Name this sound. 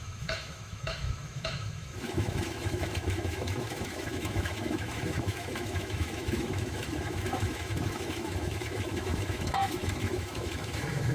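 knocks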